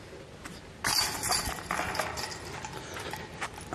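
Metal chains and wire basket of a disc golf target jangling and clinking. A sharp clatter starts about a second in, then a rattle of small clicks fades over the next few seconds as the disc is handled in the basket.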